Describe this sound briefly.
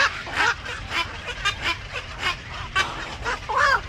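Black-crowned night herons at the nest giving a rapid clicking chatter that runs on throughout, with three louder bursts of calling.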